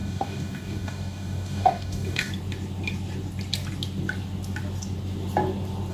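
Wooden spoon stirring thickening béchamel sauce in a steel saucepan: faint, scattered wet clicks and pops, over a faint steady low hum.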